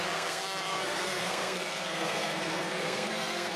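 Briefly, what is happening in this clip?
Several 125cc micro sprint car engines running together on a dirt oval, their overlapping engine notes blending into a steady drone.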